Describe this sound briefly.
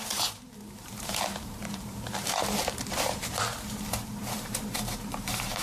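A polyester organizer pouch and its belt clip being handled: fabric rustling and crinkling with scattered light clicks and taps.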